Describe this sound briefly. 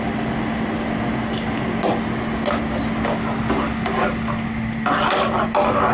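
A spoon clicking against an aluminium cooking pot.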